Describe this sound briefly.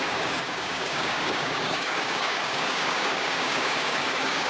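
Heavy downpour of rain mixed with small hail striking the street and parking lot, a loud, steady hiss.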